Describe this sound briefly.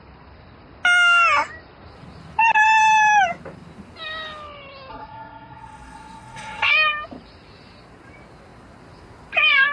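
A cat meowing again and again.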